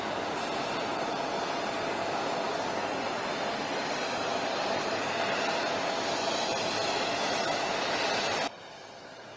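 Steady jet noise from a large jet aircraft on the tarmac: an even rush with a steady hum running through it. It cuts off suddenly about eight and a half seconds in, leaving a quieter, even hiss.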